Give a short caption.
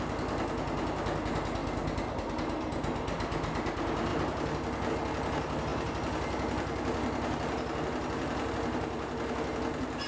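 A 1979 John Deere 214 garden tractor's single-cylinder Kohler engine running steadily with a rapid, even exhaust pulse.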